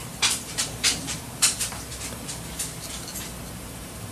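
A few small clicks and taps of hard plastic as hands adjust a transforming-robot action figure's joints, three or so close together in the first two seconds, over a low steady hum.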